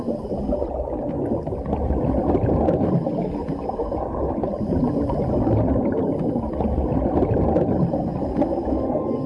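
Muffled underwater rumble recorded among scuba divers, with a faint hiss of bubbling coming back every second or so.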